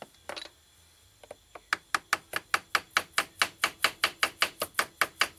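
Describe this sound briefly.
Light mallet taps on a Ford Cruise-O-Matic transmission governor to drive it off the output shaft, where it is stuck fast after decades in place. A few scattered knocks and clicks come first.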